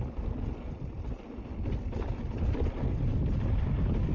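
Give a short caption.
Mountain bike riding a dirt trail: wind rushing over the microphone together with tyre noise and the rattle of the bike over bumps.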